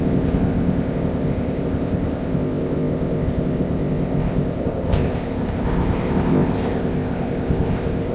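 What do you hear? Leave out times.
Diesel engine of a single-deck city bus under way, heard from inside the passenger saloon as a steady drone with road noise, its pitch shifting as it pulls.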